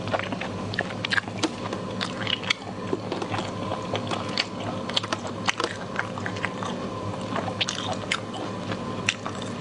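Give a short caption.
Close-up eating sounds: biting and chewing, with many small mouth clicks throughout, over a steady low hum.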